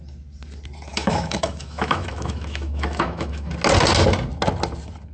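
Plastic clicks and knocks from working a stiff wiring-harness connector off a washing machine's water inlet solenoid valve. Scattered single clicks, then a louder cluster of rattling knocks about three and a half seconds in.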